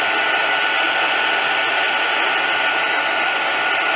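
Handheld craft heat gun running steadily, a constant blowing rush of hot air with a faint steady whine in it, held over gold embossing powder to melt it for heat embossing.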